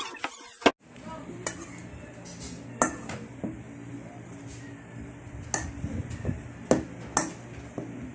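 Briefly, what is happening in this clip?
Metal spoon stirring stiff pita bread dough in a stainless steel bowl, with scattered sharp clinks of the spoon against the bowl, about seven in all.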